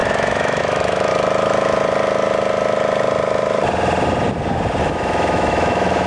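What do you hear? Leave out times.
Motorboat engines running steadily, their pitch and mix changing abruptly a few times.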